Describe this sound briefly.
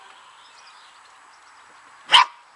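Samoyed puppies, nearly six weeks old, yapping in play.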